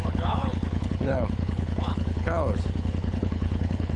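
Engine of a Polaris RZR Turbo tube-chassis side-by-side idling steadily with an even, fast low pulse, under short bits of talk.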